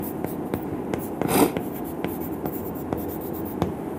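Chalk writing on a chalkboard: faint taps and scratches of short strokes, with one longer scratch about one and a half seconds in.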